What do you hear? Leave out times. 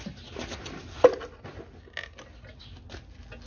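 Heavy steel parts of a bench vise knocked and set down on its steel base plate: a series of separate metal clanks, several with a short ring.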